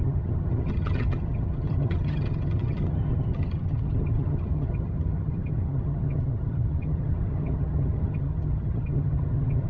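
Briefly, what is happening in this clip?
Semi-truck tractor running bobtail, without a trailer, at road speed, heard from inside the cab: a steady low engine drone with road noise.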